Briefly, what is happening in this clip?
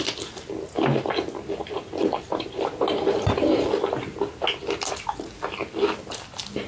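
Close-miked biting and chewing of fried chicken covered in cheese sauce, with the crisp breading crunching between the teeth.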